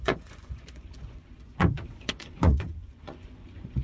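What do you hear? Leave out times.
Hailstones hitting a truck's roof and windshield, heard from inside the cab.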